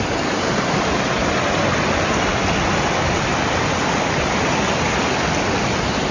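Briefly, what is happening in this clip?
Stream rushing over rocks: a steady, loud wash of flowing water.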